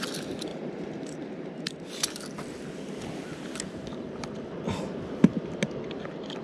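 Steady wash of sea water at a harbour quay, with a scatter of small sharp clicks and scrapes from gear being handled close by; the loudest click comes a little past halfway.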